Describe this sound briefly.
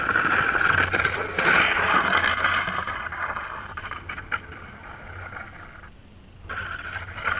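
A skateboard strapped to a paraglider pilot's feet scraping across stony, gravelly ground, in three spells.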